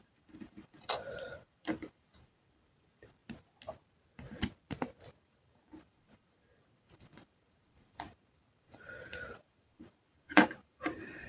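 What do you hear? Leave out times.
LEGO Technic plastic connector pieces clicking and snapping together as they are pressed and turned by hand: scattered irregular clicks with a few short bursts of plastic rubbing.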